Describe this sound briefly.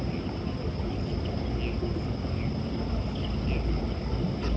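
Night insects.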